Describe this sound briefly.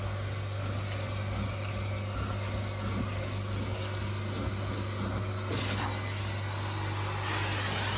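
Carpet-cleaning extraction stair tool drawn over carpeted stair treads.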